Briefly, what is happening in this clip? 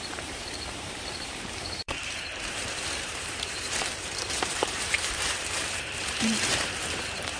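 Outdoor ambience.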